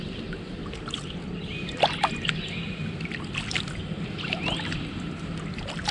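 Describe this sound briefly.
Kayak being paddled on still water: paddle strokes dripping and splashing, with small clicks and knocks.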